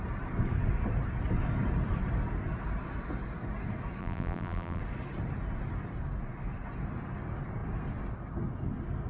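Hurricane storm noise: a steady low rumble of wind buffeting the microphone over rough, choppy storm-surge water.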